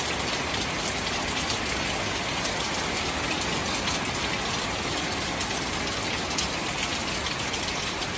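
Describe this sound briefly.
Steady rain falling on shallow standing water among grass and reeds: an even, unbroken hiss.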